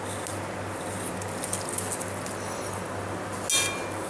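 Stainless steel watch bracelet and butterfly deployant clasp being handled: a few light clicks, then one sharp metallic click with a brief ring near the end.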